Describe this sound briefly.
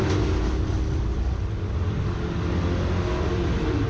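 Dacia Logan race car's engine heard from inside the cockpit, rising and falling in pitch as it is revved up and shifted through the gears, over a heavy low rumble of road and tyre noise.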